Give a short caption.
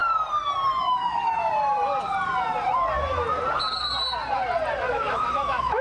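Several vehicle sirens wailing over one another, each tone sweeping up quickly and falling slowly, with short high chirps now and then.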